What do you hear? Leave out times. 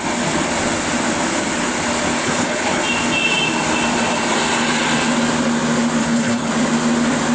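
Belt-driven village flour mill (stone chakki) running.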